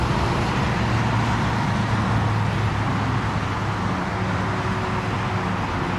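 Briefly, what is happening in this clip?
Steady outdoor engine rumble.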